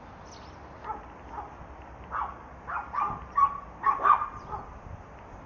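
Puppies yipping at play: short, high yips, a few at first and then a quick run of them about halfway through, some drawn out a little.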